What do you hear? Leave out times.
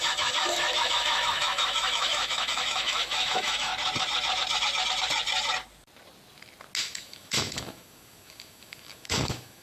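Cocoa powder being sifted through a metal mesh sieve into a steel saucepan.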